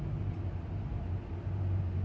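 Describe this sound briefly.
Engine and road noise heard inside a moving passenger van's cabin: a steady low drone that swells and eases with the van's speed.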